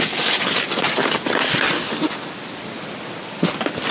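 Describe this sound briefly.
Paper collage sheets being shuffled and flipped through by hand.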